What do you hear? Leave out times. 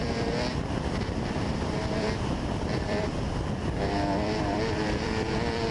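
2008 KTM 300 XC-W single-cylinder two-stroke dirt bike engine running hard under load, its pitch swinging up and down repeatedly as the throttle is worked, over a steady rush of wind and trail noise.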